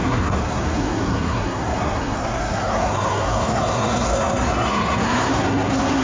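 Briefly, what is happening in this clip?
Road traffic on a town street.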